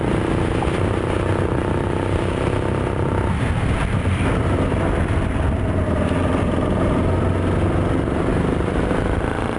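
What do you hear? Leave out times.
Rental kart's Yamaha MZ200 single-cylinder four-stroke engine running hard through a lap, heard close up from onboard. Its revs climb and fall again and again, with about four short dips where it lifts off for corners.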